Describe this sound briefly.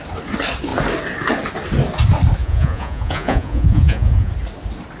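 Beef cattle eating hay at a feed trough: rustling hay and chewing, with several louder low bursts of breath.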